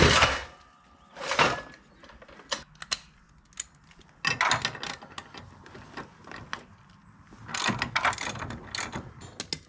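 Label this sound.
ratchet wrench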